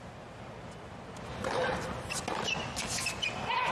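Tennis rally on a hard court: a tennis ball struck by rackets and bouncing, heard as a few sharp knocks starting about one and a half seconds in, over a quiet stadium crowd.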